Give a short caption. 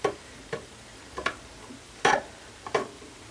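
Small metal eye hook being turned into a wooden board with a screwdriver pushed through its eye as a lever.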